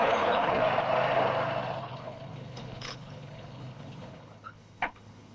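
A running engine fading out over about three seconds, followed by a few faint clicks.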